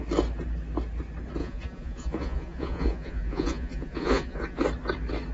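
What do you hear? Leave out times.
A person biting into and chewing a corn dog close to the microphone.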